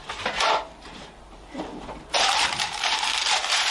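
Baking parchment rustling and crinkling as a sheet is handled and spread out. A few light clicks come about half a second in, then steady, dense crinkling starts a little after two seconds in.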